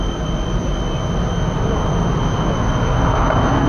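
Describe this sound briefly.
Steady low rumble of airliner ground noise at the open cabin door.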